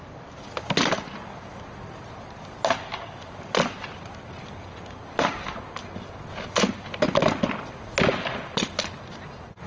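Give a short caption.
Rattan swords striking wooden shields and armour in sword-and-shield armored combat sparring.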